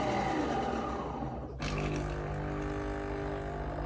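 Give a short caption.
Nespresso Vertuo Next capsule coffee machine running.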